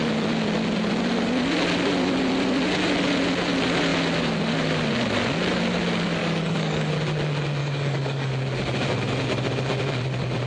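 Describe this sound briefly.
Motorcycle engine running under way, mixed with heavy wind rush over the microphone.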